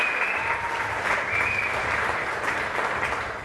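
Audience applauding steadily, a dense patter of many hands clapping, with a few high calls above the clapping.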